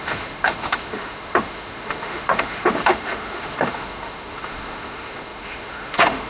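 Scattered light clicks and taps, with one louder knock about five and a half seconds in, as hands work the old serpentine belt off the pulleys of a Land Rover TD5 engine that is not running.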